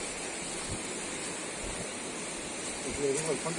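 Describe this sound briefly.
A steady rushing hiss of outdoor background noise, with a few soft low thumps of footsteps on a dirt trail.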